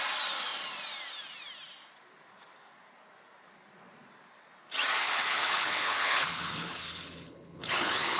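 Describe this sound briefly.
A handheld power tool, drill-like, run in repeated bursts: four long runs and a few short trigger blips. Each run ends in a whine falling in pitch as the motor winds down.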